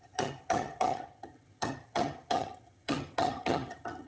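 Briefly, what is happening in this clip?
Mallet and chisel cutting into wood.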